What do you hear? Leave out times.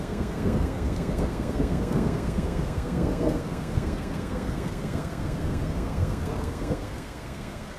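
Thunderstorm.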